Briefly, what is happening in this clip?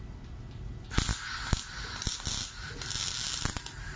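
MIG welder arc crackling and sizzling on steel flat bar in bursts.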